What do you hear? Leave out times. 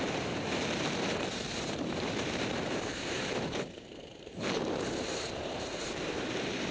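Wind rushing over the microphone of a camera carried by a skydiver descending under a parachute.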